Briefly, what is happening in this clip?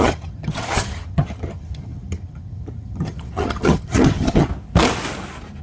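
Large serrated knife slicing through the packing tape and cardboard of a shipping box.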